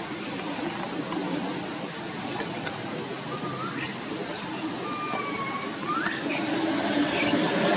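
Steady outdoor hiss with a thin high steady tone, and a few short high chirps and whistled calls, some sweeping down and some rising, about halfway through and more often near the end.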